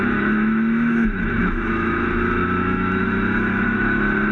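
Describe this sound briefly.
Triumph Speed Triple RS 1050's three-cylinder engine accelerating hard.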